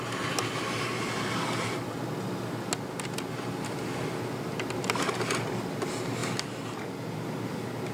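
Light clicks and rustling as the plastic case of a mini personal TV is turned over in the hands, over a steady background hum. Two stretches of rustly hiss, the first near the start and the second about four and a half seconds in.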